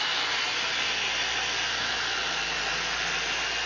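Handheld electric carcass saw running steadily as it cuts a hanging side of beef in half, with a faint high whine over the motor and blade noise.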